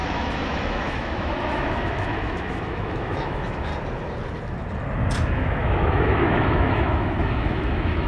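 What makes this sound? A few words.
jet airliner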